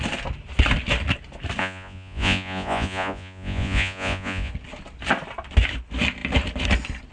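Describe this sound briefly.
A snow shovel scraping over the floor through broken drywall debris, with chunks clattering and crunching as they are scooped and dumped into a cardboard box, in an irregular run of scrapes and knocks.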